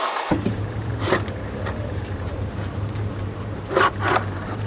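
A few short clicks and scrapes of hand tools and metal parts as the valve cover is worked off a car engine: one about a second in, two close together near four seconds. A steady low hum runs under them.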